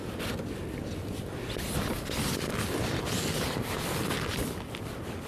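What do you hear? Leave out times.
Nylon camping gear rustling and crinkling as it is handled: a stuff sack, and a sleeping mat being pushed into a bivvy bag.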